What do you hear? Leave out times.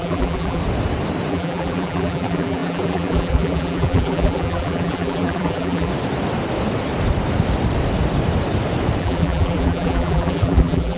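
Steady rushing of a waterfall and the cascading mountain stream tumbling over rocks, an even, unbroken noise.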